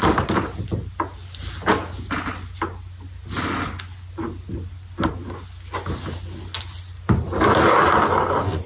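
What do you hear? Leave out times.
Small wooden blocks clicking and knocking against one another and a tabletop as they are picked up and set down, in irregular single taps over a low steady hum.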